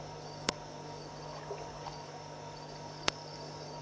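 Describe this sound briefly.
Crickets chirping in short, high-pitched pulsed trills over a steady low hum.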